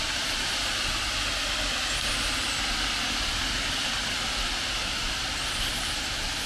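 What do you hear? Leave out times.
Steady outdoor background noise, an even hiss with a low rumble that rises and falls.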